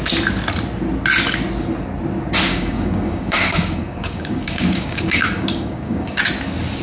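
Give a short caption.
Eggs being cracked on a stainless steel bowl: scattered sharp taps and clicks of eggshell against the metal, over a low steady hum.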